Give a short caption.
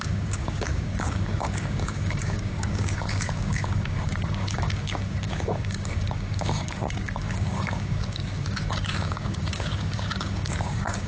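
A drowsy Pekingese chewing a biscuit: irregular crisp crunches and clicks, spaced unevenly throughout.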